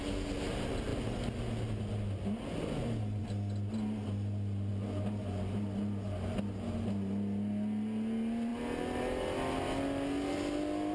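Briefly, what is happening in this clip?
BMW E36 M3's straight-six engine heard from inside the cabin while lapping a racetrack.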